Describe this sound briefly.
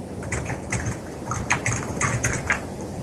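Typing on a computer keyboard.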